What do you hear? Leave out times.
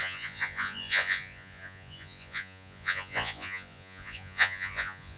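Hands pushing rice seedlings into soft, waterlogged paddy mud: irregular small squelches, slops and drips of muddy water.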